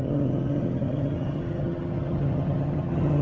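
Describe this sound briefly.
Motorcycle engine running under way, heard from the rider's own bike.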